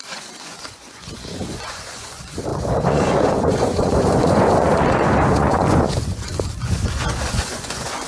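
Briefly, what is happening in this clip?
Skis scraping and hissing over packed snow, with wind buffeting the microphone, during a downhill ski run.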